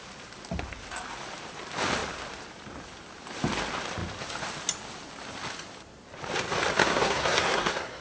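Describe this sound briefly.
Nylon tent fabric rustling and camping gear being handled as a backpacking tent and its rain fly are taken down and packed. The rustling comes in uneven swells.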